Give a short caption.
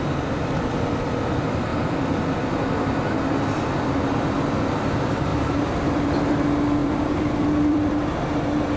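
Steady running noise heard from inside a moving train.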